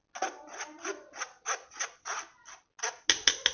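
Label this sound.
sieve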